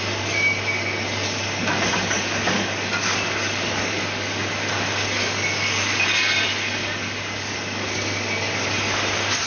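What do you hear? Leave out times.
Tejero HR-50-CNC tube bending machine running through its cycle.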